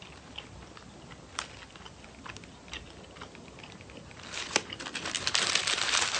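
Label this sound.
paper wrapper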